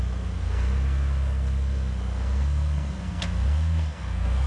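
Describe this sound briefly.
Jeep engine running off-road, its note rising and falling with the throttle, with a few sharp knocks.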